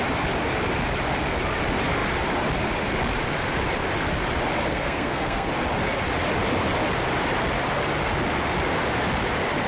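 Muddy floodwater rushing in a fast, turbulent torrent: a loud, steady rush of water.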